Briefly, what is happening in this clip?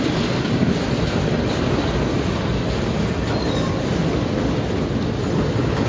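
Diesel freight locomotives pass with their engines running, a steady low hum.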